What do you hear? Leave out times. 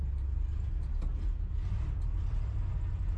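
Square-body GM pickup truck's engine running as it drives, heard from inside the cab, a heavy low rumble throughout with scattered knocks and rattles.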